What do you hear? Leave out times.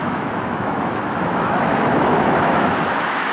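Steady road traffic noise from the Brooklyn Bridge's car roadway, heard from the pedestrian walkway above it.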